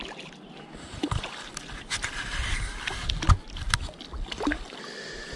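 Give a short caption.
Lake water sloshing and splashing.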